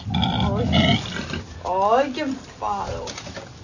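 A domestic pig calling, mixed with a woman's voice speaking to it.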